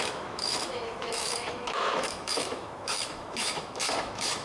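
Socket ratchet clicking in quick repeated back-strokes, about two to three a second, as a 9/16 nut on a strut tower bar's mounting bolt is snugged down.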